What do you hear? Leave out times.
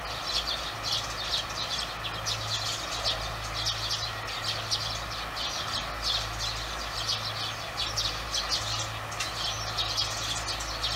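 Swallows twittering at the nest: a dense, continuous run of short high chirps over a low steady hum.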